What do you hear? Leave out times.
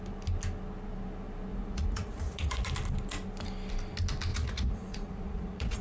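Typing on a computer keyboard: irregular keystrokes, sometimes in quick runs and sometimes single, over a steady low hum.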